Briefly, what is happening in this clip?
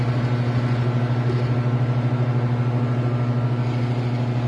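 Creality Ender 3D printer running mid-print: a steady mechanical hum from its fans and motors as the print head lays down the part.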